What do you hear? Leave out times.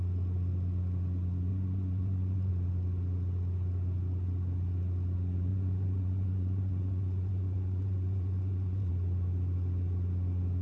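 Cabin drone of a Bombardier Dash 8 Q400's PW150A turboprop and six-blade propeller, heard from a window seat beside the engine.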